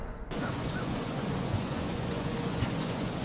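A small bird calling a short, high, falling chirp three times about a second apart, starting about half a second in, over a faint steady outdoor hiss.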